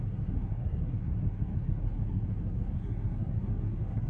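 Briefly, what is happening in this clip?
Semi-truck diesel engine idling, a steady low hum heard from inside the cab.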